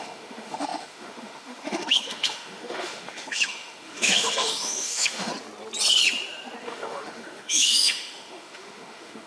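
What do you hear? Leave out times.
Baby macaque crying angrily: a series of short, shrill, high-pitched screams with softer lower whimpers between them.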